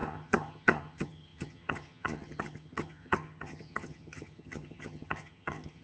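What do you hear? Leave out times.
Pestle pounding a wet spice paste of garlic, ginger and green chillies in a kunda.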